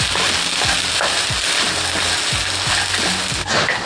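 Wooden spatula stirring and scraping fried rice in a wok over a gas burner on medium-low heat. A steady light sizzle runs under scattered short clicks of the spatula against the pan, one sharper about a second in.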